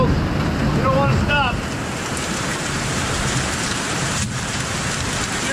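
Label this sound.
shotgun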